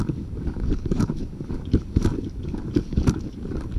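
Footsteps of a person walking with a handheld camera: irregular crunchy knocks about twice a second over a low rumble of the microphone rubbing and being handled.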